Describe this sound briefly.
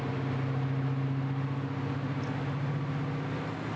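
Twin Napier Deltic engines of a Class 55 Deltic diesel locomotive working hard as it pulls out of the station.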